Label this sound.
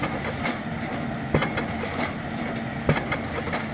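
pile hammer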